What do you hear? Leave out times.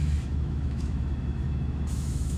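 LiAZ 5292.67 city bus with a YaMZ-53624-40 natural-gas engine, heard from inside the cabin: a steady low engine drone.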